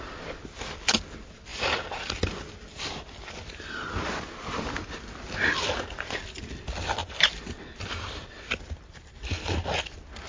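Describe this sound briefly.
Gloved hands scraping and raking through loose soil, clay and rubble: irregular gritty scrapes and crunches with a few sharp knocks of stone or glass.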